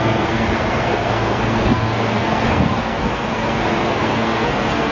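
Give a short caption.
SEPTA Silverliner V electric multiple-unit train pulling out of a station and accelerating away: a steady electrical hum while it stands.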